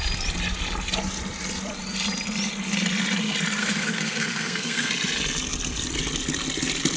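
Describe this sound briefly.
Fresh cow's milk poured from a metal bucket through a cloth strainer into a plastic milk can.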